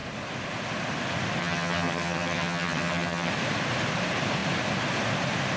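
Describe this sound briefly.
Rushing water of a small waterfall cascading over rocks into a river.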